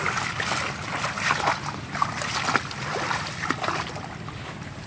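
Irregular light splashing and rustling of water and water-hyacinth leaves as a cast net is worked in the shallows, over a steady low rumble.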